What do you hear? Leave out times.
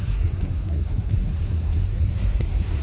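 Car interior noise while driving on a hail-covered road.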